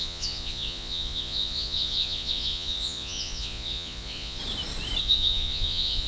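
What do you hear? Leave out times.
Small woodland birds singing, many chirps and trills overlapping, with a low rumble rising and falling underneath at times.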